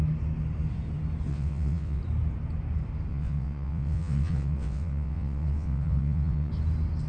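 Steady low vehicle rumble with a droning hum and a few faint clicks.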